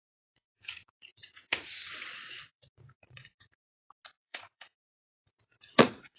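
Beyblade spinning in a plastic stadium: faint, scattered light ticks and clicks, with a short hiss about two seconds in and one sharp click near the end.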